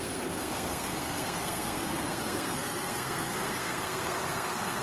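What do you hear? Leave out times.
Twin CFM56 jet engines of a Boeing 737 Classic airliner running at taxi power as it taxis close past, a loud, steady rush with a high whine over it.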